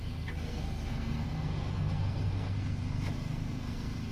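Steady low mechanical hum, a little louder in the middle, over a background of noise.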